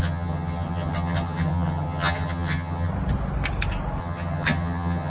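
Low steady background hum with a few faint, short clicks, about three over several seconds.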